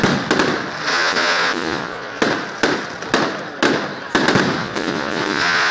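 Aerial fireworks bursting in quick succession: sharp bangs, about three a second, with two short stretches of hiss between them.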